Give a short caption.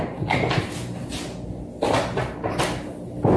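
Kitchen clatter of cookware and utensils at the stovetop.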